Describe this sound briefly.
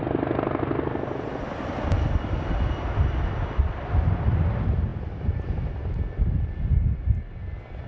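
Twin General Electric J79 turbojets of an F-4EJ Kai Phantom running steadily on the ground, a rushing jet noise with a thin high turbine whine. Irregular low rumbling gusts come in during the latter half.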